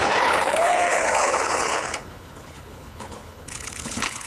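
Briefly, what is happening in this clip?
Skateboard on concrete.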